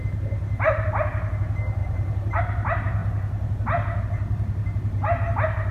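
A distant dog barking repeatedly: seven sharp barks, some single and some in quick pairs, a second or so apart, over a steady low hum.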